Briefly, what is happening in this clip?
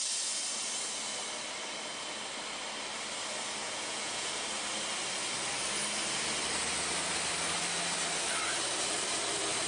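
Diesel multiple unit departing.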